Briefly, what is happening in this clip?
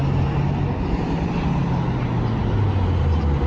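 Road traffic noise with a vehicle engine running low.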